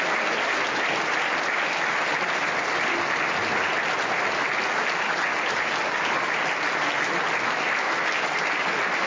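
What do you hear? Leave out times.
Concert audience applauding steadily: dense, even clapping from a large crowd.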